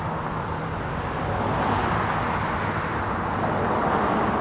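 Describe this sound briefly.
Distant jet engines of a Boeing C-17 Globemaster III landing.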